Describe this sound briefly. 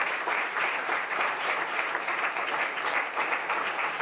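Audience applauding: dense, steady clapping from many hands.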